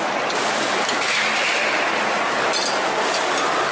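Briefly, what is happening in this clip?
Khanom baa bin coconut batter frying on a hot flat griddle.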